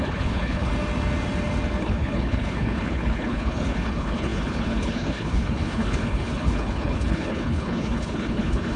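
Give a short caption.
RegioJet class 386 (Bombardier TRAXX) electric locomotive hauling a passenger train away, with steady electrical tones from the locomotive over the continuous rumble of coach wheels on the rails.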